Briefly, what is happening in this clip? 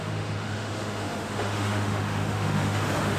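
A large sportfishing yacht's diesel engines drone as it runs toward the camera at speed, growing louder as it nears. Wind and the rush of sea and wake water run under it.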